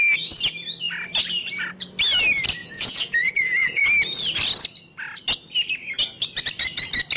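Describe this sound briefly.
Oriental magpie-robin (kacer) singing loudly and without pause: a fast, varied stream of whistles, trills and sharp chattering notes, packed with mimicked phrases.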